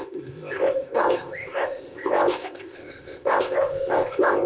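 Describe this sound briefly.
Kenneled guard dogs barking aggressively at a man provoking them through the mesh door.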